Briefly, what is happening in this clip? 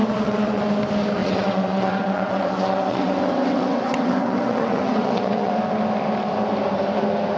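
Caterham Seven race cars' four-cylinder engines running hard as a pack goes through a corner. Several engines overlap, their pitch rising and falling with revs and gear changes.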